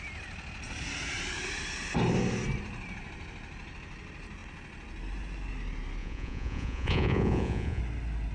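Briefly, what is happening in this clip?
Diesel tipper truck's engine running under load while its bed is raised to tip a load of soil; the engine's tone holds steady.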